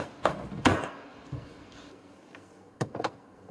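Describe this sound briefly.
Hollow knocks and clunks of a Tesla Model S's plastic front-trunk tub being pried and unclipped, a string of sharp separate strikes, several of them loud.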